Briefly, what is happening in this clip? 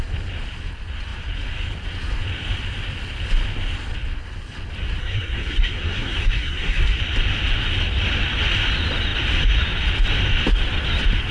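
Wind buffeting the action-camera microphone, with water rushing and hissing against a Tabou Manta windsurf board under sail.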